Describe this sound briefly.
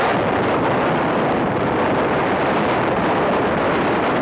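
Steady rush of wind over the microphone from a Yamaha YBR 125 motorcycle riding at road speed, with the bike's running and road noise blended into it. The noise stays even throughout.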